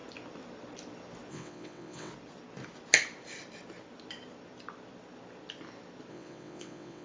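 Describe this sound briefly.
Scattered small clicks and cracks of a hard chocolate coating being broken off a strawberry and a table knife touching the plate.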